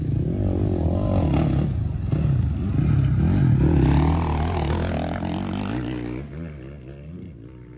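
Off-road dirt bike engine revving up and down as the bike rides past close by on a dirt track. It is loudest about four seconds in, then fades away after about six seconds.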